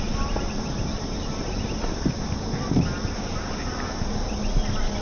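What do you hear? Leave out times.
Crickets chirping with a steady high buzz over a low rumble.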